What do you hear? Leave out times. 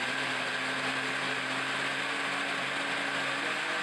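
Cleanblend 3-horsepower blender switched on with a click.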